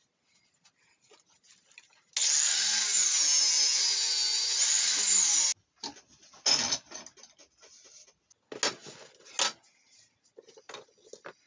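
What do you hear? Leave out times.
Workshop power tools.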